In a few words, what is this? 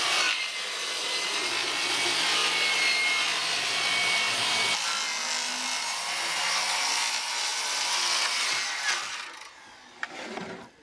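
circular saw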